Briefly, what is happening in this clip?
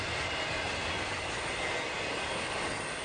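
Double-stack intermodal container train rolling steadily past, its steel wheels rumbling and clattering over the rails, with thin steady wheel squeal from the sharp curve.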